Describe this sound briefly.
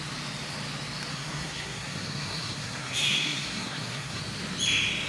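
Eurasian otter calling in repeated short, high chirps.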